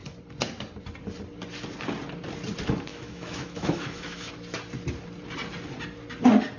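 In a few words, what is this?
ratchet strap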